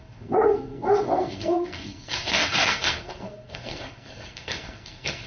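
Infant babbling: a run of short vocal sounds about a half to one and a half seconds in, then a breathy rush of noise around two and a half seconds in.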